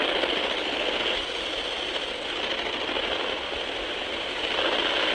Poznan, Wilda district, yard of closed car school - high frequencies
walking around tall grass and bushes with a high frequency detector set to about 31kHz. Picking up the sound of feet going through the grass, grasshoppers chirping, some high notes of bird calls get registered too. so it's a mix of high frequencies and some of the ambience of the yard that the mics picked up anyway.